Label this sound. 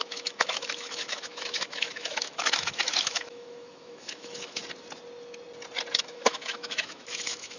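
plastic film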